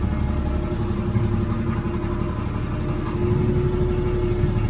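Lorry's diesel engine heard from inside the cab, running steadily at low revs as the truck creeps slowly forward.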